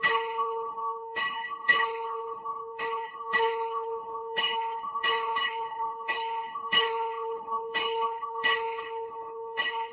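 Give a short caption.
Small bronze swinging church bell, about 44 kg and 405 mm across, with its strike note on B (h²). It is rung up.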